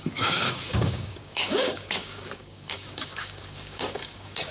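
A dull thud about a second in, followed by a string of short, sharp knocks and clicks at uneven spacing, like objects being handled in a small room.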